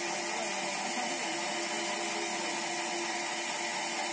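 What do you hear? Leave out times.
Large vertical band saw cutting lengthwise through a big log.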